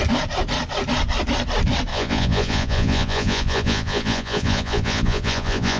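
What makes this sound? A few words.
rasping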